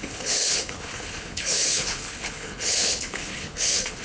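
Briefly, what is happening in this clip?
Close-miked breathing through the nose while chewing a mouthful of food.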